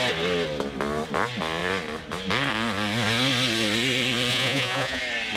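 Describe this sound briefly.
1983 Honda CR480R's big-bore single-cylinder two-stroke engine being ridden hard, its revs rising and falling over and over.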